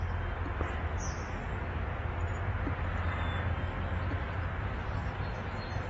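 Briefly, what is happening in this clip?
Birds chirping faintly, short high calls scattered all through, over a steady low outdoor hum.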